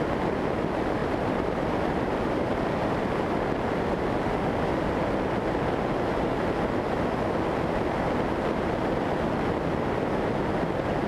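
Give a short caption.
Onboard sound of a Skyshadow S800 FPV flying wing in steady cruise: a constant rush of airflow over the camera, mixed with the drone of its electric pusher propeller.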